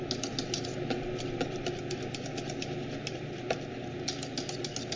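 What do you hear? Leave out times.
Wire whisk (fouet) stirring and clicking against a stainless steel saucepan, whisking pastry cream over the heat as it thickens, with many quick taps and scrapes of the wires on the pan. A steady low hum runs underneath.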